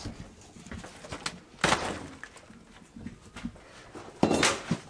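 Broken drywall being handled during demolition: a sharp knock at the start, then two short crunching, scraping crashes about two seconds in and near the end, with small clicks and rustles between.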